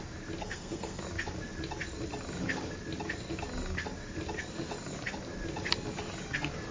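Model beam engine running slowly: a steady, light clicking from its moving parts, about four ticks a second, with a short soft hiss that comes round about every second and a third.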